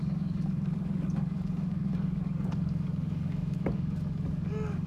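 Small outboard motor idling steadily. A single click comes about four seconds in, and a short squeak follows near the end.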